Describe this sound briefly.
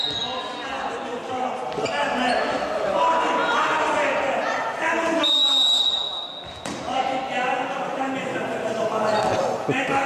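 A handball bouncing on a sports-hall floor during play, under loud shouting from players and spectators, echoing in the large hall.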